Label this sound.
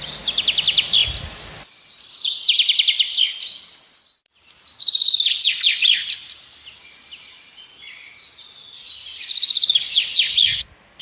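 bird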